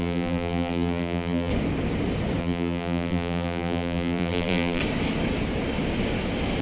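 Diesel construction machinery running at a steady drone, with two sharp clicks in the second half and a heavier low rumble near the end.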